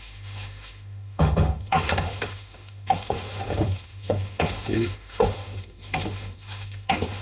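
Wooden spoon stirring and scraping fusilli pasta and chicken curry sauce around a steel pot, in repeated strokes from about a second in, over a low steady hum.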